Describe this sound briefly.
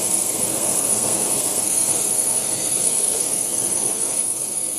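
JetCat PHT2 turboshaft turbine of a scale Alouette II model helicopter running with a steady high whine, together with the noise of its rotors as it hovers and flies low.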